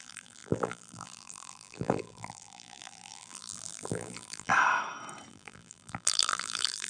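Several gulps of fizzy ginger ale with lemon over the faint crackle of carbonation, then a brief loud sound a little past four seconds in. From about six seconds in, ginger ale is poured from the bottle into the glass, hissing and fizzing.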